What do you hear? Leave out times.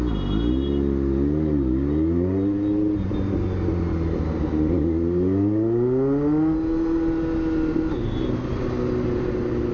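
Kawasaki Z900's inline-four engine under way. The revs dip and rise several times.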